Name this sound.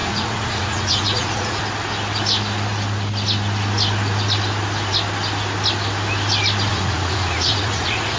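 river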